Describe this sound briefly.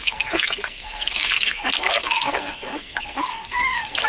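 Young puppies whimpering and squealing in high, wavering cries while they wade and are splashed in shallow stream water.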